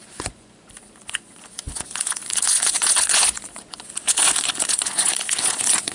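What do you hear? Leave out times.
Wrapper of a 2014-15 Upper Deck Masterpieces hockey card pack being torn open and crinkled by hand: a few light clicks of cards being handled.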